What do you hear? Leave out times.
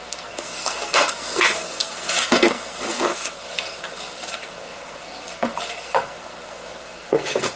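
Scattered light knocks and clicks from handling an oil funnel and container while topping up a riding mower engine's oil, about seven small sounds with quiet between them.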